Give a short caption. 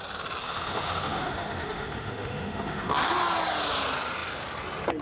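Electric drill running in two long runs as it backs screws out of wall-mounted perches, each run starting sharply with a high motor whine that falls slowly in pitch.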